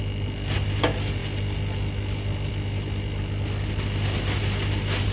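Aquarium equipment running: a steady low hum with a faint fizzing hiss, and a couple of soft clicks about half a second in.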